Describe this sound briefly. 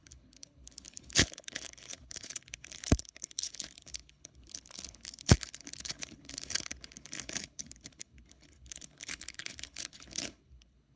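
A foil Pokémon Celebrations booster pack crinkling and being torn open.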